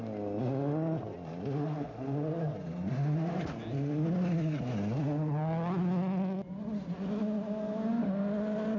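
Ford Fiesta RS WRC rally car's 1.6-litre turbocharged four-cylinder engine driven hard past the microphone, its pitch repeatedly climbing and dropping through gear changes and lifts. About two-thirds through the revs dip sharply, then hold steady and high.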